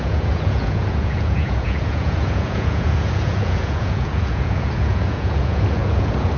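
Steady rushing outdoor noise of wind and surf on a rocky sea shore, with a strong low rumble.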